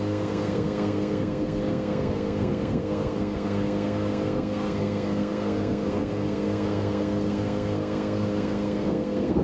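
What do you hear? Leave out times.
Motorboat engine running steadily under way.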